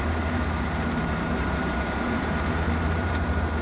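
Steady drone of a small airplane's engines heard from inside the cockpit on short final approach, a few seconds before touchdown, with a faint steady high whine over it.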